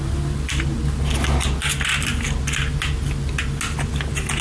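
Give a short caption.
Irregular run of light plastic clicks and taps: small plastic parts being handled and picked out of a plastic compartment organiser box.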